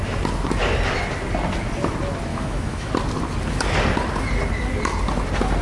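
Tennis ball on a clay court: a few sharp, irregularly spaced pops of ball on racket and court, the loudest about two-thirds of the way through, over steady outdoor background noise.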